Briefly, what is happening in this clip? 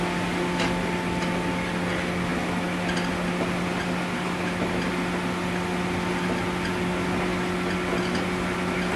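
Interior sound of a 103 series electric commuter train: a steady machinery hum with a fainter higher whine and no clear wheel clatter.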